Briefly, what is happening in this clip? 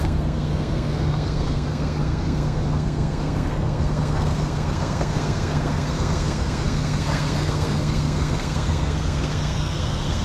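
Fast river current rushing steadily, with wind on the microphone and a constant low hum beneath.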